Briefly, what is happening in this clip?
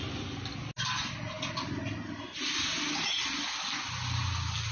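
Beaten egg sizzling in oil on a hot flat iron griddle (tawa).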